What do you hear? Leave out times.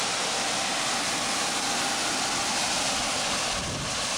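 Old furnace squirrel-cage blower fan running on high speed.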